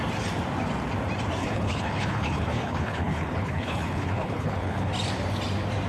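Outdoor park ambience: a handful of short bird chirps over a steady low rumble.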